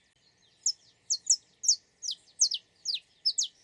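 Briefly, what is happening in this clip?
Saffron finch (canário-da-terra, Sicalis flaveola) singing.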